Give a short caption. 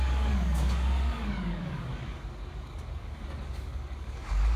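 Leach Alpha rear-load garbage truck running at raised engine speed with steady whining tones.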